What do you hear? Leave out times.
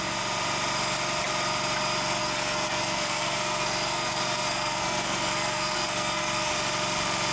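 The small engine of a towable backhoe running steadily.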